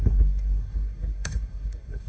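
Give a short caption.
Several scattered, sharp clicks of a computer mouse and keyboard as text is selected, copied and pasted, over a low steady hum.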